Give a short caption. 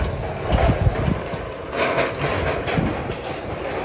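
Metal flatbed cart rolling over concrete: a low rumble with uneven rattles, loudest in a few stretches.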